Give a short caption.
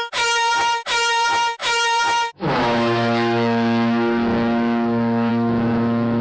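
Air horns blasting at full volume: four short high-pitched blasts.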